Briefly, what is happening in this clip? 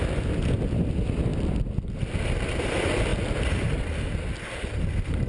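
Wind rushing over a helmet-mounted camera's microphone while skiing downhill, with the hiss and scrape of skis on snow.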